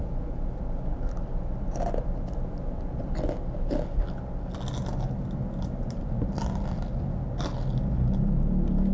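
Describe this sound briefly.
Chewing and biting into crispy deep-fried grasshoppers, with irregular sharp crunches and crackles.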